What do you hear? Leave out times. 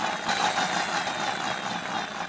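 Small electric motor of a toy police car whirring steadily as its wheels drive through shallow water. The sound breaks off abruptly several times.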